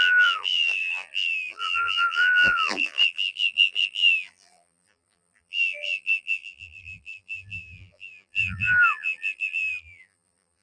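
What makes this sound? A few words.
bird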